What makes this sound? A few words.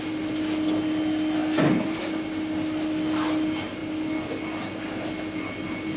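machine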